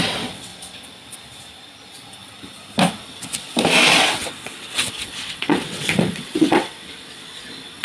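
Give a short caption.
Metal engine parts being handled on a workbench.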